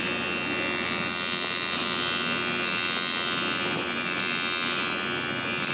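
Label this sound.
facial roller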